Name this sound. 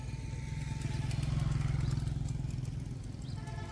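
traffic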